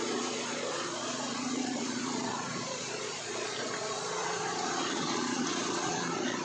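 Petrol engine driving a water-well drill bit, running steadily in the background.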